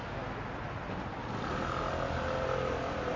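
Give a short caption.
Road traffic on a city street.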